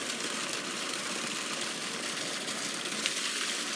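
Steady splashing hiss of water jetting from a garden-hose spout and falling onto wet ground.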